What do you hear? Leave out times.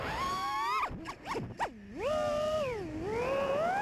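FPV racing quadcopter's brushless motors and propellers whining, the pitch rising and falling quickly with the throttle.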